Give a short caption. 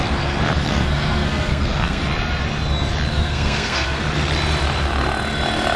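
Giant-scale radio-controlled model Bell 206 Jet Ranger helicopter flying overhead, its motor and rotor running steadily, with heavy wind buffeting on the microphone.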